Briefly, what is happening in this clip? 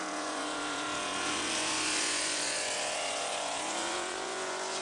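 Dodge Charger's V8 held at high revs in a burnout, the rear tyres spinning and screeching on the pavement.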